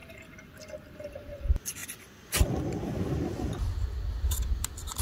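Water poured from a plastic bottle into a cup, a faint trickle with a thin tone that sinks slightly. About two and a half seconds in there is a sharp click, then small handling clicks and rustles over a steady hiss.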